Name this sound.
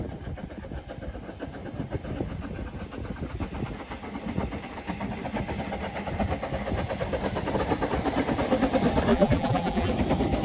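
steam train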